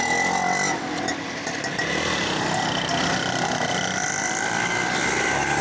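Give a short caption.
Busy street traffic: engines of passing vehicles and motorcycles.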